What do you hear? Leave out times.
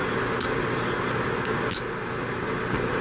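Offset diamond pick and tension wrench raking and picking the keyway of an old riveted steel padlock: about a dozen sharp metal clicks and ticks at irregular spacing as the pins are worked.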